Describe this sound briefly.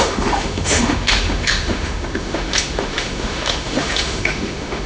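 Close-up mouth sounds of a person chewing and biting whole octopus.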